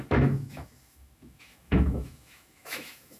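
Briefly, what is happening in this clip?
Wooden kitchen wall cabinet being used: a series of knocks and clunks as things are handled and set down inside it.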